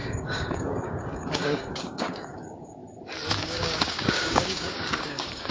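Footsteps and rustling while walking a dry, grassy dirt trail, briefly quieter about two and a half seconds in, then a louder rushing hiss for the second half.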